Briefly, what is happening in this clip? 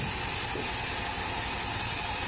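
Sawmill's vertical band saw running steadily, sawing lengthwise through a palm tree trunk.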